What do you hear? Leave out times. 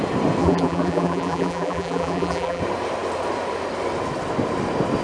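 VIA Rail passenger train running along the track, heard from its side: a steady rush and rumble of wheels on rail with a faint constant whine.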